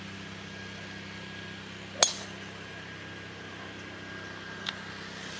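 A metal-headed golf driver striking a ball off the tee: one sharp, ringing crack about one and a half seconds in, over a steady low hum. A much fainter click follows about two and a half seconds later.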